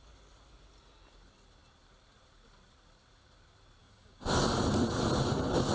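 Hot-air balloon propane burner firing: a sudden loud roar cuts in about four and a half seconds in, over a faint low hum.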